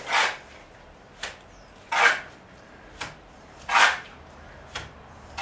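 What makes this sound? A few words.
scraping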